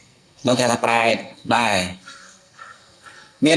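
A man's voice preaching in Khmer: two short phrases about half a second in, with pauses before and after them.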